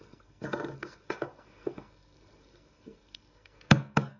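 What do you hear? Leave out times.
Flat-head screwdriver tapping and prying at the cut seam of a sealed plastic BMW key fob case to split it open, giving sharp plastic clicks and knocks.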